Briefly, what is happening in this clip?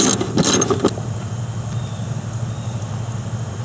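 Hand socket ratchet clicking in short runs as the small bolts of a fuel pump assembly's retaining plate are tightened in turn, with pauses between runs.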